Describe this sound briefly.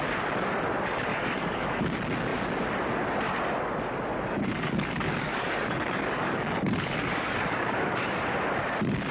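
Continuous battle noise of explosions and gunfire: a loud, steady wash of noise with occasional sharper cracks.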